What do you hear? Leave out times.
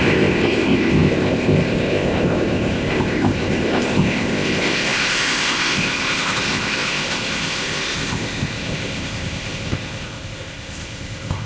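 SJ Intercity passenger train rolling through a level crossing, its carriage wheels clicking over the rail joints.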